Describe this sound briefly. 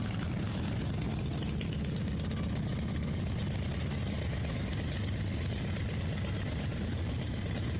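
A column of motorcycles, cruisers and adventure bikes, riding slowly past close by, their engines running in a steady low drone.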